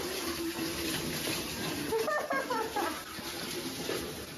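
Water poured from a plastic mug over a small dog during a bath, splashing on a tiled bathroom floor. About two seconds in, a short voice-like sound rises above the water.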